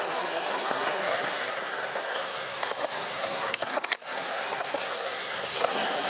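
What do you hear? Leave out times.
Skateboard wheels rolling on smooth concrete in a steady, continuous roll.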